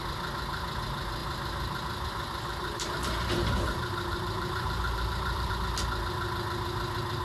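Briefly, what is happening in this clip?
Motor cruiser's inboard engine idling steadily, heard from inside the wheelhouse, with scattered light clicks.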